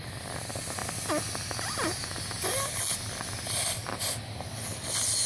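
Air being blown by mouth into the valve of an inflatable plastic paddling pool: a series of hissing breaths, one after another, the longest near the end.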